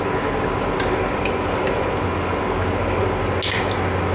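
Oily masala bubbling in a pan on the stove, with small wet pops. About three and a half seconds in there is one sharp clack as a spoon adds more ground daal and meat to the pan.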